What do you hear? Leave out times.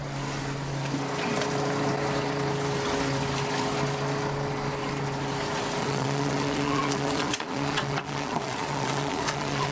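A fishing boat's engine running with a steady low hum, with scattered sharp clicks and rustling from fish being worked free of a gill net.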